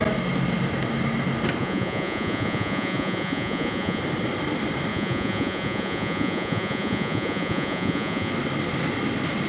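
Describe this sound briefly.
Steady drone of shipboard machinery and ventilation.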